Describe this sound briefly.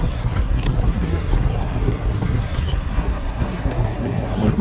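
Steady wind rumbling on the microphone, over the wash of the sea against the shoreline rocks.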